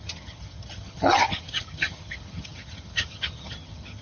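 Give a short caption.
Dogs behind a fence giving short, loud barks at a passing dog, typical fence aggression.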